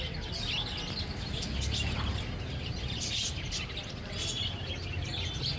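Many caged budgerigars chirping and chattering together in a dense, continuous twitter of short high calls, over a low steady rumble.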